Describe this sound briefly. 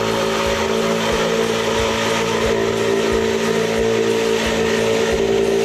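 Electric power tool cutting.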